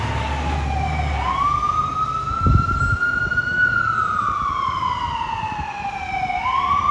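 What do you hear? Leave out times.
Pumper fire engine's siren sounding a slow wail: it climbs quickly, holds high.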